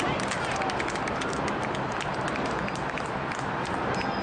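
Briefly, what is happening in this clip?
Distant shouts and calls from soccer players and onlookers over a steady rushing outdoor noise, with scattered faint ticks throughout.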